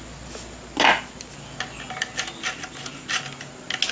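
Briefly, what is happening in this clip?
Scattered small clicks and taps of a plastic electric blower housing being handled and screwed back together.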